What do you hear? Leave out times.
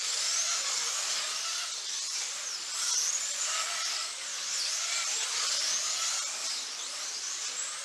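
Several 1/24-scale slot cars' small electric motors whining high as they race round the track.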